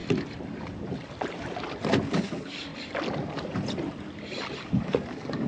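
Water slapping against the hull of a 22-foot bay boat, with wind on the microphone and scattered small knocks.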